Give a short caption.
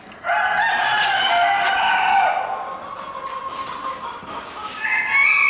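Two loud rooster crows.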